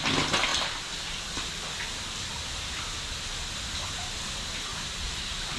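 Steady rush of running meltwater behind and under a frozen waterfall, with a few brief rustles in the first second.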